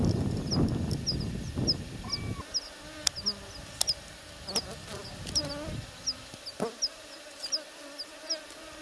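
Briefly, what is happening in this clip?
Outdoor meadow ambience.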